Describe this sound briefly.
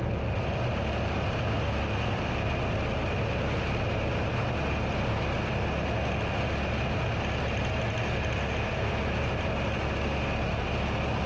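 Tractor engine running steadily under mowing load, a constant low drone with a steady high whine over it.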